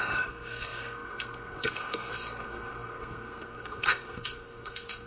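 Metal spoon and fork clinking and scraping on ceramic plates while eating: a few sharp clinks spread out, then a quick cluster of them near the end.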